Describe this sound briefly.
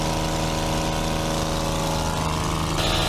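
Utva 66 light aircraft's piston engine and propeller running steadily in flight, heard from inside the cabin. Its pitch and balance shift abruptly a few times.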